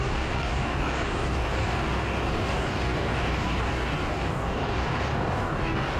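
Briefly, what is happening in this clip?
Lorry driving along the road, heard from under its chassis by the front wheel.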